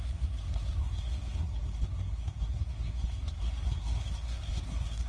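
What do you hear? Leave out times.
1988 Ford Mustang GT's 5.0-litre (302) small-block Ford V8, running on a Holley Terminator X fuel-injection kit, idling with a steady low rumble.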